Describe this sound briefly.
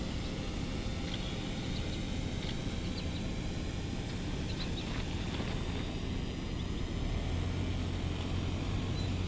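Ford Bronco Sport SUV's engine running at low speed with a steady low drone as it crawls over rough dirt.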